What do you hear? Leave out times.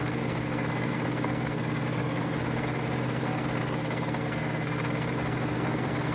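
Sawmill running steadily, its blade cutting lengthwise through a rosewood log as the log is fed past it: a loud, even machine drone with a steady low motor hum.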